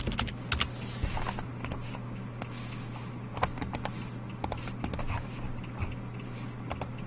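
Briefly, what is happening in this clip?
Typing on a computer keyboard: irregular sharp key clicks, some in quick pairs, over a steady low electrical hum.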